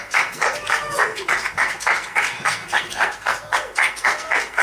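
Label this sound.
clapping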